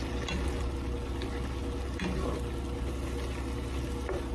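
Pork and vegetables sizzling in a metal frying pan as a spatula stirs them, with three sharp clacks of the spatula against the pan, about half a second, two seconds and four seconds in.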